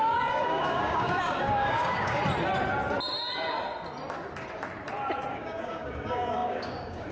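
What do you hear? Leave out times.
Basketball game sounds in a large gymnasium: a ball bouncing on the hardwood court amid players and spectators calling out, all echoing in the hall.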